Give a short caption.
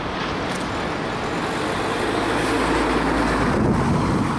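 Class 66 diesel-electric locomotive's two-stroke V12 engine running as the locomotive approaches light engine at low speed. The engine note swells and eases a few times.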